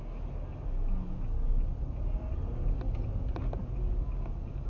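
Car driving: a steady low engine and road rumble, with a few faint clicks about three to four seconds in.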